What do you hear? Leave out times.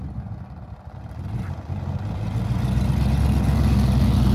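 Supercharged V8 of a lifted Dodge Challenger Hellcat running at low revs as the car creeps off the grass and drives toward the listener.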